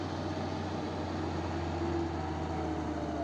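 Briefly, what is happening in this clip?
Caterpillar D6G crawler bulldozer's diesel engine running steadily under work.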